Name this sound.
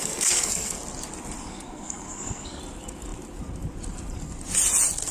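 footsteps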